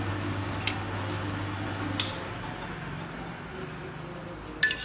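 Pillar drill press motor humming steadily with the bit just through a metal strip; the hum drops away about two seconds in. Light metallic clinks follow, then a sharp ringing metal clank near the end as the strip is lifted off the table.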